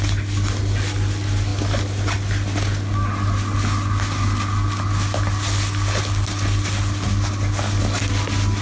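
A steady low electrical-sounding hum with small scattered clicks and rustles, and a faint thin tone in the middle part.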